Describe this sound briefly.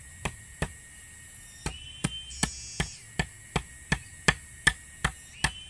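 A machete chopping a wooden branch.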